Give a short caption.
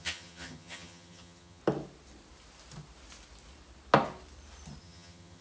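Metal cans and plastic bottles being picked up and set down on a wooden tabletop: a series of irregular knocks and clunks, some with a short ring.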